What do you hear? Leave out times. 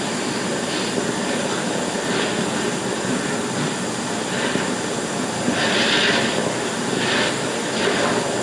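Steady rushing noise on an old 16mm film soundtrack.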